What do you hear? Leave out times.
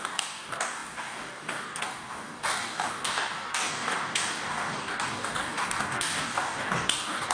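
Table tennis rally.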